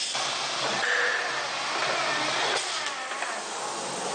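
Polyurea spray gun on a Graco Reactor E-XP2 proportioner firing a test shot into a bucket: a loud spray hiss that jumps up sharply about a second in and eases off after about three seconds, over the steady running of the machine. The shots test whether the pressure imbalance behind error 24 has been cured.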